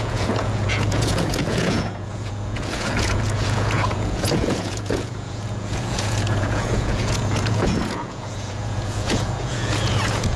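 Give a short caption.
Shrink-wrapped packs of plastic Powerade bottles being handled and stacked from a hand truck: irregular knocks and clatter with plastic wrap crinkling, over a steady low hum.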